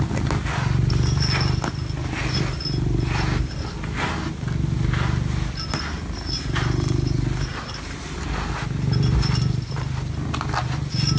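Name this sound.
cat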